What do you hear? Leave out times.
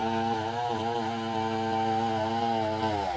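Two-stroke petrol chainsaw running at high revs and cutting into a mahogany trunk, its pitch sagging and recovering as it bites.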